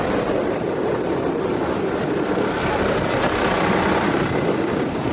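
Boat engine running steadily under way, mixed with wind noise on the microphone.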